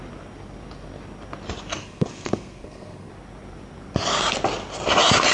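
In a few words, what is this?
book pages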